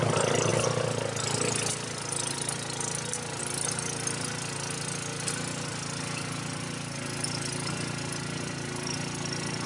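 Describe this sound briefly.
Troy-Bilt XP Storm Tracker 2690 tracked two-stage snowblower running steadily while clearing snow.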